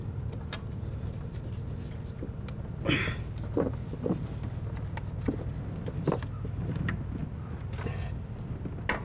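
Scattered sharp plastic and metal clicks as a hand works an ignition coil and its connector loose in a V6 engine bay, with a short scraping rustle about three seconds in and the sharpest click near the end, over a steady low hum.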